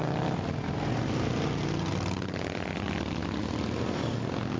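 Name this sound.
motorcycle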